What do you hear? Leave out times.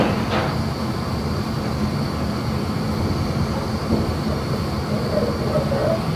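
Sewer inspection camera's push cable being pulled back out of a cast iron drain line in short pulls.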